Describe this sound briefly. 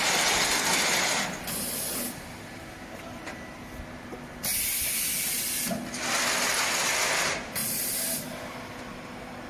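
Snack food forming machine cycling.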